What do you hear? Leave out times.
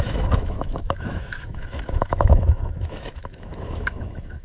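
Water slapping and sloshing against a plastic fishing kayak's hull, with wind rumbling on the microphone and frequent clicks and knocks from the rod and spinning reel being worked while playing a hooked fish.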